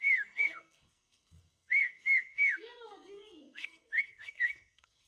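Short, high whistled chirps in quick runs of three to five, each note held briefly and then dipping in pitch, with a short faint murmur in the middle.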